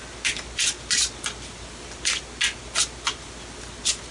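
Tarot cards being shuffled by hand: about a dozen short, faint brushing strokes of cards sliding off the deck, coming in small irregular clusters.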